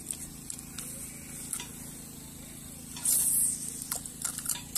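Scattered sharp clicks, three in the first two seconds and a cluster near the end, with a short rustle in between: handling noise from the angler's hands, clothing and spinning reel.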